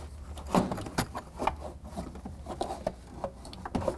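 Irregular light knocks, clicks and rattles of a turbo charge tube being worked into place by hand among the frame brackets, the sharpest knock about three-quarters of a second in, over a faint steady low hum.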